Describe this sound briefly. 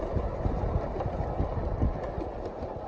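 A 1-inch-scale riding train's wheels rumbling and clattering along the track, heard from a riding car behind the locomotive.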